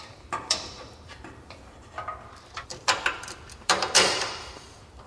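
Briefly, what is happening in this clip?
Metal suspension parts clicking, clanking and knocking as a coilover shock and spring are handled and worked into the lower control arm by hand.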